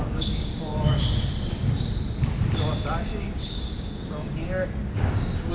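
Sports-hall background noise: indistinct voices, repeated dull thumps and short high squeaks, echoing in a large hall.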